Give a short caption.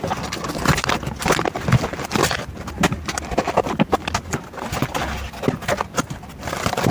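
A cardboard parcel being unpacked by hand: paper and honeycomb kraft wrapping rustling and crinkling, with scattered sharp clicks and knocks as the box and the plastic bottles inside are handled.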